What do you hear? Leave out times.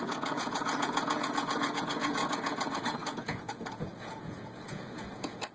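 Antique 1917 Singer 66-1 sewing machine, hand-cranked, stitching through six layers of denim with a rapid, even clatter.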